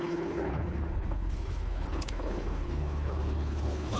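Car engine running, a low steady rumble that comes up about half a second in.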